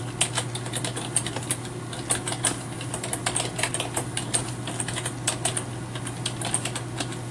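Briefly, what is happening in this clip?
Typing on a computer keyboard.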